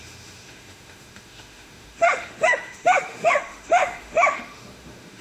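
A dog barking: six short barks in quick succession, about two a second, starting about two seconds in.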